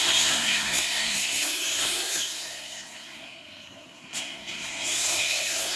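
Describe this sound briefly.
RC motorcycle's small engine revving hard, its high buzzing pitch climbing as it accelerates and falling as it slows for corners, over and over.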